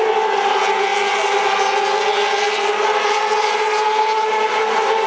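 Racing motorcycle engines running as one steady, even drone that barely changes pitch.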